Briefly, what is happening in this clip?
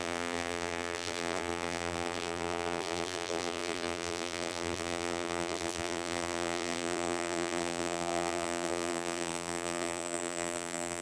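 Steady whine of a small motor moving along a paved trail.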